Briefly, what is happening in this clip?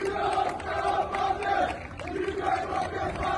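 A marching crowd chanting a slogan together, many voices in unison, in repeated loud phrases with brief breaks between them.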